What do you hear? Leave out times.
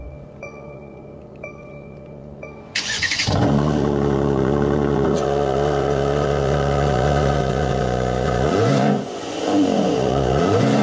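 Car warning chime beeping with the ignition on.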